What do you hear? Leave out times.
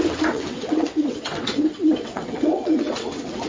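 Domestic pigeons cooing, several at once and overlapping.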